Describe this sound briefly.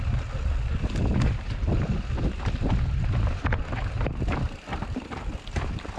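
Rocky Mountain Slayer Carbon 50 mountain bike being ridden on a trail: heavy wind rumble on the action camera's microphone, with frequent sharp clicks and knocks from the bike rattling over the ground.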